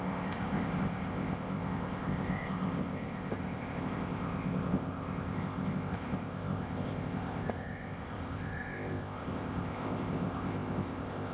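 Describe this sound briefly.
Running sound inside the saloon of a JR Shikoku N2000 series diesel railcar: a steady drone of engine and wheels on rail.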